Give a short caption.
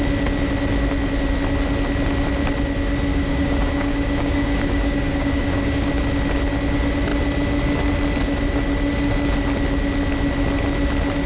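Twin electric motors and propellers of a MyTwinDream FPV plane running at a steady cruise, heard through the onboard camera: a constant, unchanging propeller hum over a low wind rumble on the microphone.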